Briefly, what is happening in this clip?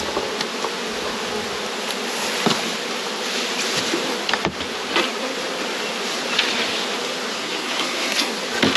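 Honey bees buzzing steadily around the opened hives, a constant low hum.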